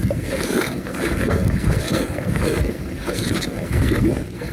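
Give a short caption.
Wind buffeting the phone's microphone outdoors, with irregular knocks and rustling from the phone being carried.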